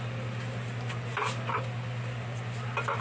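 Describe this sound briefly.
Scattered light knocks and clicks of goods being handled and set down while shelves are stocked, over a steady low hum.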